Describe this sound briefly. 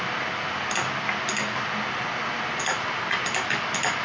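Scattered sharp clicks of a computer mouse and keyboard over faint hiss.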